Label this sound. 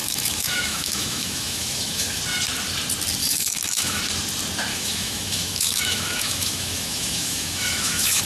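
onion skin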